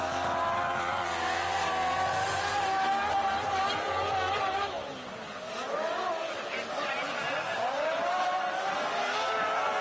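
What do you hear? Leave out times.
Several racing sidecar engines running hard together, their pitch rising and falling as they accelerate out of the bends and ease off into them.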